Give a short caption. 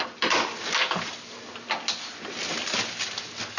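A key clicking, scraping and rattling in a wooden door's lock as it is worked, with irregular small knocks.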